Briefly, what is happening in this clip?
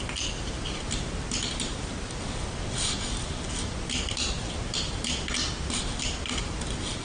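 Fingerboard clicking and tapping on concrete: the small deck's tail and wheels knocking against the surface as tricks are tried, a scatter of light clicks, some in quick pairs.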